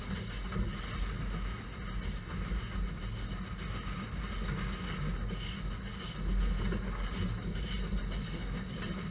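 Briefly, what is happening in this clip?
Moving railway carriage: a steady low running rumble.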